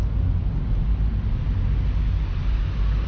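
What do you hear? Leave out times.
Road traffic: a steady low rumble.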